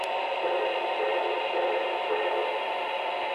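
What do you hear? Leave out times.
O-gauge model trains running on a three-rail layout: a steady whirring hiss with no distinct beat, and a few faint ticks.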